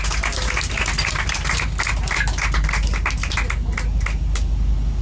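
Audience applause: many hands clapping, thinning out and stopping about four and a half seconds in. Under it runs the steady low rumble of the boat's engines.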